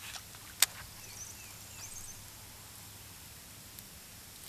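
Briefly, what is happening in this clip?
Fishing sounds on the deck of a bass boat.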